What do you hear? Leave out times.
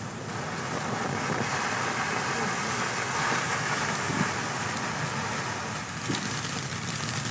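Black Cat Medusa ground fountain firework burning: a steady rushing hiss of spraying sparks, with scattered sharp crackles.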